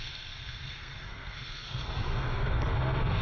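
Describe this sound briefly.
Wind and road noise on a helmet-mounted action camera's microphone while riding an electric scooter.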